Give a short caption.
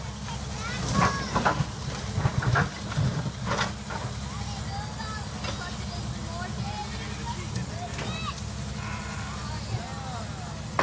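A backhoe's diesel engine runs steadily while its bucket smashes a wrecked car.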